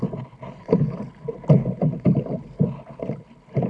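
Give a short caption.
Water splashing and slapping around a sit-on-top kayak as it is paddled through choppy water, the paddle blades dipping on each stroke. The splashes come in an uneven, continual run.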